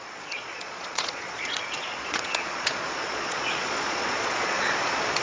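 Irregular clicks of loose stream-bank stones knocking underfoot while walking, over the steady wash of a shallow stream and a constant high insect hum.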